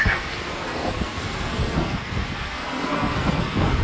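Wind buffeting the microphone, an uneven low rumble, over faint city street noise.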